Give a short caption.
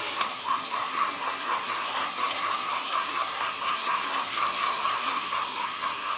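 OO gauge model train running past.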